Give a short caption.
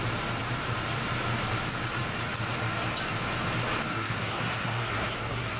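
Shellfish in scallop shells sizzling on a wire grill over hot coals, a steady crackling hiss.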